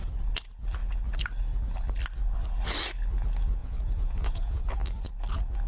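Close-miked chewing and biting of soft white bread filled with purple sticky rice: many short wet mouth clicks and smacks, with one longer, louder bite about two and a half seconds in. A low steady hum runs underneath.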